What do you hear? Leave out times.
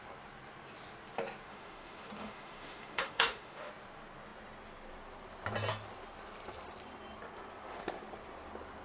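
Metal kitchen pot and utensils clinking and knocking in scattered single knocks.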